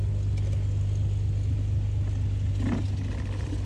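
Piston engine of a Beechcraft Baron B55 running steadily, heard inside the cockpit as a low, even drone.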